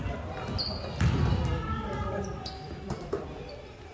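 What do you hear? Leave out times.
Basketball bouncing on an indoor court.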